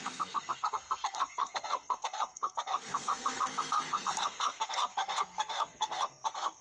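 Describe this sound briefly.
Chukar partridge calling.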